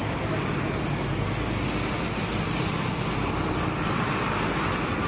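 Airbus A350-941 on final approach, its Rolls-Royce Trent XWB turbofans giving a steady jet rush that grows a little louder as the aircraft comes closer.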